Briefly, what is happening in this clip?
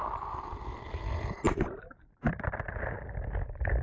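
Hot Wheels toy car rolling fast down orange plastic track, its plastic wheels rumbling and scraping on the track, heard from a camera riding on the car, in several stretches cut together.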